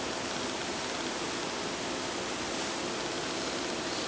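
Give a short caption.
Steady room noise: an even hiss with a faint low hum beneath it, with no distinct events.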